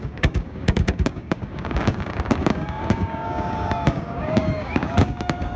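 Aerial fireworks bursting overhead, a rapid run of sharp bangs and crackles. From about two and a half seconds in, held voices of onlookers join in over the bangs.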